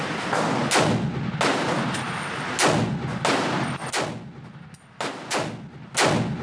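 Springfield Armory Saint Victor .308 AR-10 pistol with a muzzle brake, fired as a string of heavy shots roughly a second apart, each followed by a long ringing echo in an indoor range.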